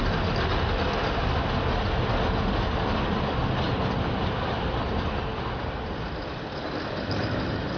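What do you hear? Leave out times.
Märklin tinplate O gauge train running over three-rail tinplate track: a steady noise of wheels rolling on the track.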